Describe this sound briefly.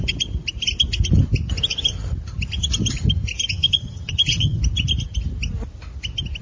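European goldfinch twittering: rapid, dense series of high chirps running without pause, over a loud, uneven low rumble.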